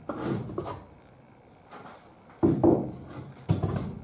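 Pieces of lumber being handled and set down on a workbench: wood scraping and knocking on wood, a few separate knocks with the loudest pair about two and a half seconds in.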